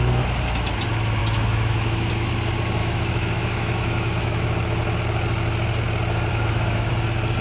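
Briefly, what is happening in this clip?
HMT 3522 tractor's diesel engine working hard under heavy load as it pulls a fully loaded trolley.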